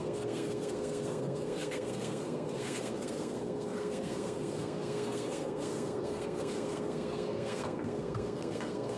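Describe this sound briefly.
Wooden rolling pin rolling out pizza dough on a plastic cutting board: faint rubbing and rolling.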